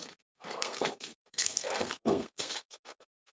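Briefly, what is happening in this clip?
Clear plastic mould wrapping crinkling and tearing in short, irregular bursts as it is peeled off a cured epoxy resin and wood casting.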